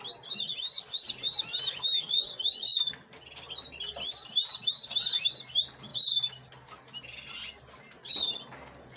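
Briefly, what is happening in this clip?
Canary nestlings begging with rapid, high-pitched cheeping as they are fed by syringe.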